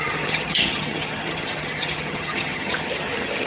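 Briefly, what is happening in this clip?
Fingers mixing rice and picking at fried fish on a metal plate: a few faint, scattered wet clicks.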